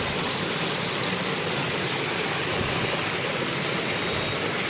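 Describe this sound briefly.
Shallow rocky stream running, a steady even rush of water.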